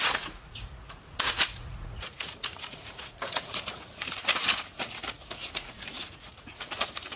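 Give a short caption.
Bamboo poles knocking and rustling as they are handled, in irregular bursts of rustle and clatter with a few sharp knocks.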